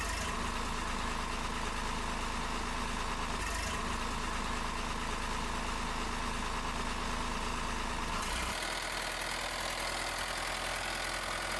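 A motor running steadily with a low hum, as the miniature model tractor drives along; the sound swells briefly and then settles lower about eight and a half seconds in, and cuts off abruptly at the end.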